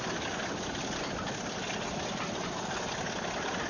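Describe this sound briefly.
Train hauled by a Class 26 diesel locomotive running along the line, heard from an open coach window: a loud, steady rumble of the coaches rolling on the rails and air rushing past, with the locomotive's diesel engine working ahead.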